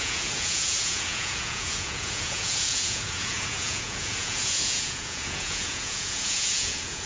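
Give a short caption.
Steam locomotive heard from on board as it moves off.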